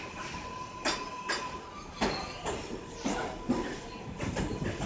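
New York City Subway 7 train of R188 cars pulling into an elevated station and rolling past: the wheels knock unevenly over rail joints, about two knocks a second, with a steady tone through the first half.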